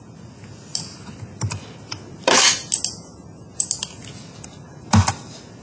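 Scattered clicks and key presses on a computer keyboard and mouse, about half a dozen short separate taps, the loudest about five seconds in.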